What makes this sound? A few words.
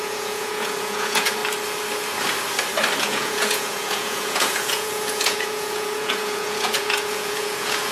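laser printer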